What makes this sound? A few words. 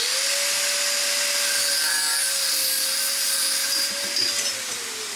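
angle grinder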